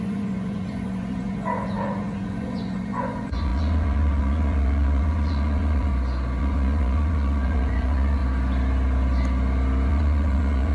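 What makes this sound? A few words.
motor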